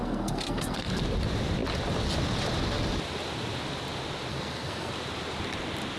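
Wind buffeting the microphone outdoors: a rumbling gust that cuts off abruptly about two and a half seconds in, leaving a quieter steady hiss with a few light clicks.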